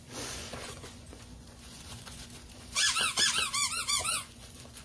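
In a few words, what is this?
squeaky toy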